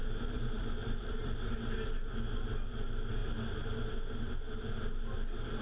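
Vertical wind tunnel running at flying speed: a loud, steady rush of air through the flight chamber, with a constant hum of fan tones beneath it.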